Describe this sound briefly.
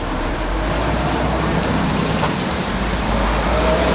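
Steady loud rush and rumble of passing traffic that dies away.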